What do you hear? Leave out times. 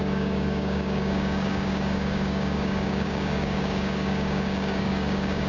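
Powered parachute's engine and propeller running steadily in cruise flight, holding one even pitch.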